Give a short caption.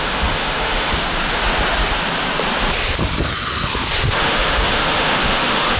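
Steady rushing outdoor noise from a nearby waterfall or wind on the microphone, with a few soft footsteps on a stony path.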